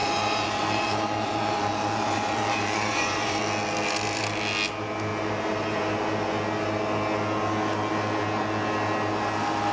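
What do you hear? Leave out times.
Four-sided planer-moulder running, with its motors and cutter heads giving a steady multi-tone hum over the noise of boards being planed and profiled as they pass through the feed rollers.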